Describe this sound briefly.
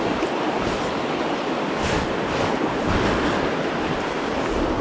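Fast, shallow river water rushing steadily over rocks and stones.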